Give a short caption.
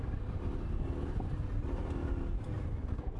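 Honda Africa Twin V-twin engine under load on a steep dirt climb, its revs rising and falling again and again with throttle and gear changes. The engine is running with an ignition fault that saps power and response, which the rider hopes is only worn spark plugs.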